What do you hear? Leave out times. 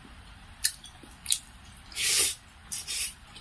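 Close-miked eating sounds: a handful of short wet clicks and squishes from rice and poi saag being mixed by hand on a metal plate.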